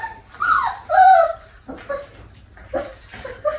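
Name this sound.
puppy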